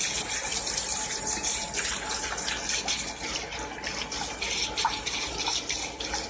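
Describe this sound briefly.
Vodka pouring in a steady stream from an upturned bottle into a cooler of sliced fruit, the liquid splashing onto the fruit below.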